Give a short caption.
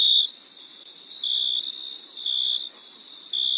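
Cricket chirping.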